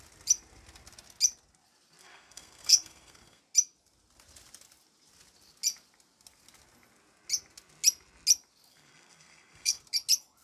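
Caged lovebirds giving about a dozen short, shrill chirps at irregular intervals, with wings flapping as a bird flies about the cage.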